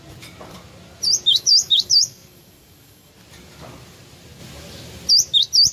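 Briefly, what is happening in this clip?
Cinereous tit (gelatik wingko) singing.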